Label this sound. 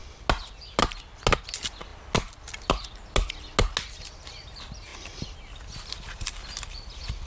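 woodworking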